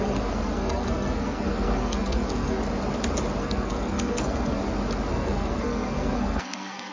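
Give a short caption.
Typing on a computer keyboard: scattered key clicks over a steady low hum.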